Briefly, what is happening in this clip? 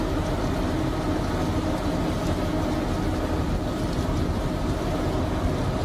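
A ship's machinery runs with a steady drone and hum, over the wet, sliding rush of a mass of Alaska pollock pouring out of a trawl net into a steel fish bin.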